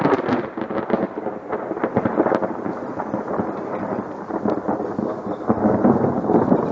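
Thunder: a loud crackling peal that settles into a long rolling rumble, swelling again near the end.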